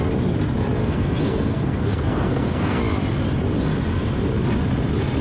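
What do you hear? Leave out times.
A row of motocross dirt bikes running together at the starting gate, the nearest one a Kawasaki, engines idling with throttles blipped up and down in a steady loud din while the riders wait for the gate to drop.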